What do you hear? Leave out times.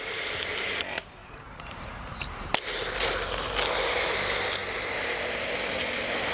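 JPT 1800-watt electric pressure washer running and spraying water through the foam cannon's nozzle, a loud steady spray over a constant motor hum.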